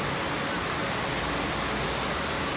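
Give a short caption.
Steady open-air background noise: wind on the microphone mixed with distant city traffic.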